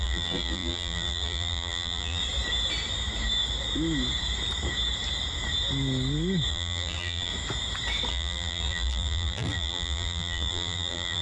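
Night insects trilling steadily at several high pitches over a low rumble, with a faint murmur of voices and a single sharp click about nine seconds in.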